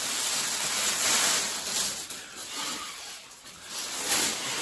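Tissue paper rustling as it is pulled off and bunched up by hand, dying down briefly a little past the middle.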